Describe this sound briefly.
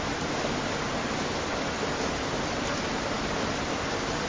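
Steady rain: an even hiss of falling rain, with a few louder drops standing out now and then.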